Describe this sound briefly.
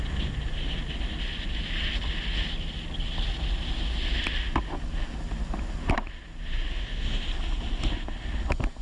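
Personal watercraft engine running under way, a steady low hum, with water and wind rushing past the microphone.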